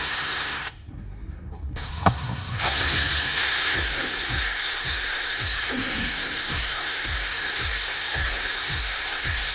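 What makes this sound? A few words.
drill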